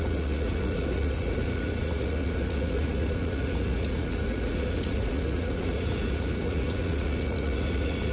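Steady rain falling: an even hiss with occasional sharp drip ticks.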